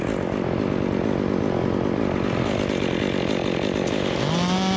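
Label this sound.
chainsaw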